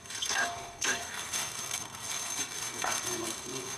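Three sharp knocks or clatters of handled objects, about half a second, one second and three seconds in, the second the loudest and followed by a short ring, with faint voices between them.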